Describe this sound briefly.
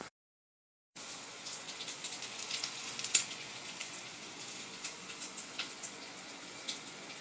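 Rice-stuffed beef intestine (mumbar) frying in hot oil, sizzling with frequent sharp crackles and pops.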